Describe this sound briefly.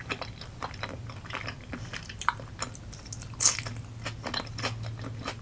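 Close-miked mouth sounds of chewing chewy Korean rice cakes (tteokbokki) in a sticky sauce: a run of wet clicks and smacks at uneven intervals.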